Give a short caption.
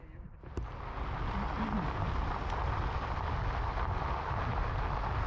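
Wind buffeting the microphone over the tyre noise of a bicycle rolling along a dirt trail.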